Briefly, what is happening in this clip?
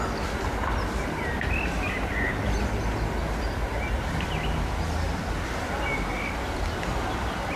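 Outdoor ambience: a steady low rumble with small birds chirping briefly now and then.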